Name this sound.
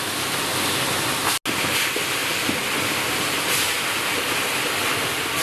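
hiss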